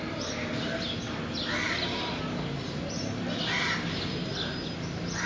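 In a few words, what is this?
horn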